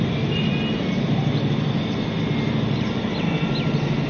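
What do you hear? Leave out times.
Steady low rumbling background noise.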